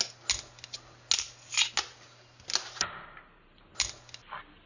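Fingerboard skating on a granite curb: a string of sharp clacks as the little board's tail pops and its wheels land on the stone and table, with a short scrape of the trucks grinding along the granite edge just after three seconds.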